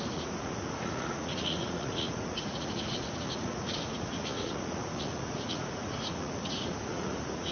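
Small watercolour brush working on drawing paper: faint, irregular, scratchy strokes and dabs over a steady background hiss.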